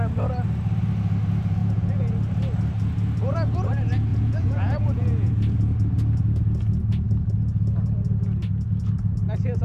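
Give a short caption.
Proton Putra's 4G93 twin-cam four-cylinder, fitted with a 272 high cam, idling steadily at a constant pitch, with indistinct voices talking over it.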